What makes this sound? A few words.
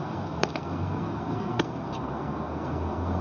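baseball glove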